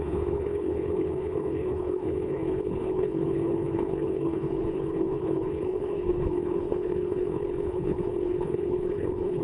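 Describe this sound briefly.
Kymco Like motor scooter's single-cylinder four-stroke engine running at a steady cruising speed, with wind and road noise on the rear-mounted camera.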